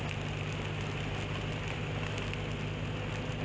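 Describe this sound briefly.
Motorcycle engine running steadily at cruising speed under heavy wind rush, with the rapid crackling flutter of a cloth flag whipping in the wind right at the microphone.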